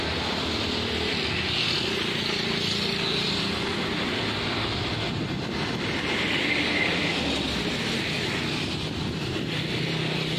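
Road traffic: cars and motorcycles going by, with a steady engine hum.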